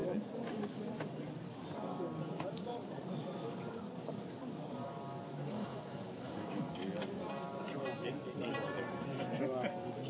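Night insects, crickets, trilling as one steady, unbroken high tone, over the indistinct murmur of people talking nearby.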